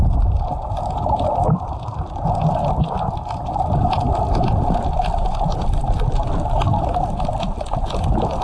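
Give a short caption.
Muffled, steady rush of water recorded underwater through a waterproof camera housing, with a low rumble that swells and fades.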